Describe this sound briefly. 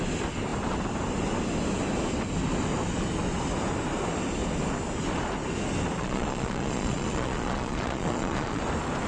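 Steady roar of wind on the microphone mixed with the rush of sea churning along the side of a bulk carrier under way, with no let-up.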